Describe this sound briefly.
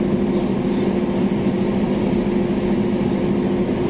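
Scania K230UB city bus under way, heard from inside the passenger cabin.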